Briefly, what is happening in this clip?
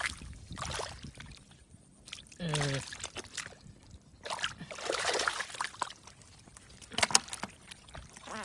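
Hands sloshing and splashing through shallow muddy water, in irregular bursts with short quiet gaps between them.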